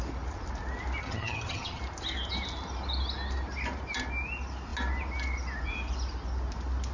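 Small birds chirping and twittering, with two sharp metallic clicks about three and a half and four and a half seconds in as barbecue tongs knock against the grill grate while sausages are turned. A steady low rumble lies underneath.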